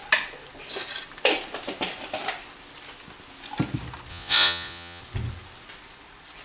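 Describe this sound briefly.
A metal spoon scooping cooked rice out of a pan onto a plate: soft scrapes and taps.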